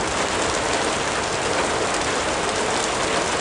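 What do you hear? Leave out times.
Steady gentle rain: an even hiss with many small ticks.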